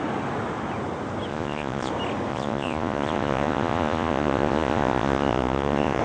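Steady outdoor background noise, with a cluster of short bird chirps about one and a half to three and a half seconds in.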